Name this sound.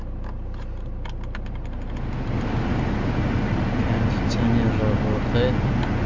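car blower fan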